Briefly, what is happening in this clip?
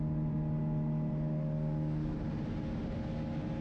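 Speedboat engine running steadily.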